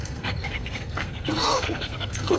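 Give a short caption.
A puppy panting in quick, soft breaths over a steady low rumble.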